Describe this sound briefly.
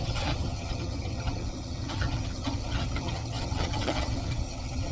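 Diesel engine of a JCB backhoe loader running steadily at low revs while its arm works against a tipped tractor trolley, with a few short knocks scattered through.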